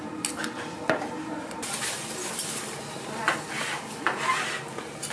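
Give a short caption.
Metal cooking utensils clinking and clattering against pans and trays in a street food stall.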